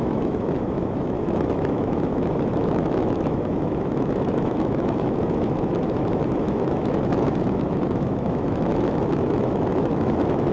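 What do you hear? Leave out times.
Heavy, steady wind buffeting on the microphone over the running and tyre noise of a Honda CBR1100XX Blackbird motorcycle cruising at speed.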